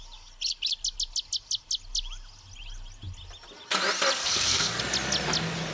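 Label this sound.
clicking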